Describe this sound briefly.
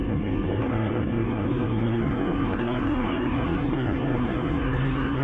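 Sport motorcycle engine running at cruising speed, with wind rushing on the helmet camera's microphone.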